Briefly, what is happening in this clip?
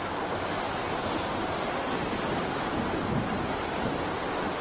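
Stormy sea: a steady rush of wind and breaking waves.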